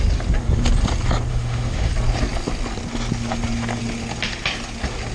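Mountain bike descending a rocky dirt trail: tyres rolling over dirt and rock, with sharp clicks and rattles over bumps and a steady low buzz underneath.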